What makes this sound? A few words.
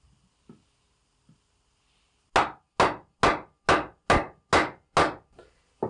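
hatchet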